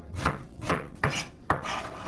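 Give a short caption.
Kitchen knife chopping food on a cutting board, in runs of quick, even strokes with short pauses between them.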